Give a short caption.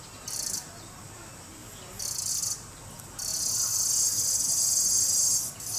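Insects buzzing high and shrill.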